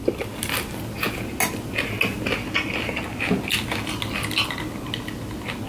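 Close-miked chewing of a mouthful of crunchy shredded cabbage and kale salad, a run of short crisp crunches. About three and a half seconds in, ice clinks in a glass of water as it is lifted and sipped.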